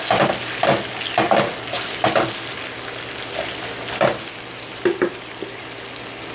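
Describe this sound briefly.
Sliced capsicum and onions sizzling in chilli sauce and ketchup in a non-stick pan, stirred with a wooden spatula.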